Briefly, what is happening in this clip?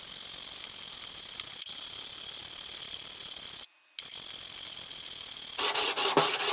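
A small stone being lapped on a diamond sharpening plate.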